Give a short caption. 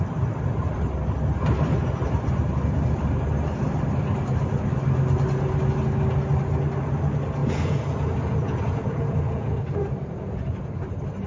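Volzhanin-5270 city bus heard from inside the passenger cabin.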